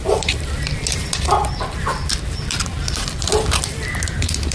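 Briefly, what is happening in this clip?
Hard land-snail shells clicking and knocking against each other as they are picked up by hand from leaf litter: a dozen or so sharp, irregular clicks with light rustling of dry leaves and twigs.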